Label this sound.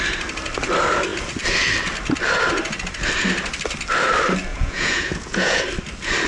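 breathing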